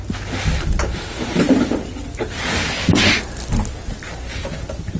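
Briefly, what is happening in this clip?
Soft, scattered patting and scratching on carpet at the gap under a door, with a few louder knocks and rustles spread through.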